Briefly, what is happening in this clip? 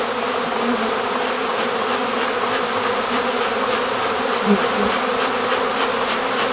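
Steady buzz of many honeybees flying around open hives, the agitated air of a robbing situation starting in the apiary. Single bees buzz close past now and then, and there are a few light knocks.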